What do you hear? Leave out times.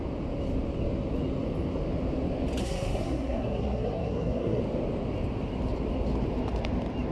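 Steady low rumble of street traffic.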